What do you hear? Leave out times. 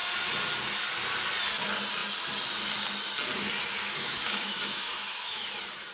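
Corded electric drill with a mixing paddle churning tile mortar in a plastic bucket, its motor running with a steady whine that shifts a little in pitch.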